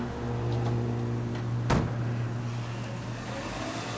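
A car engine idling steadily, with a car door shut once about two seconds in.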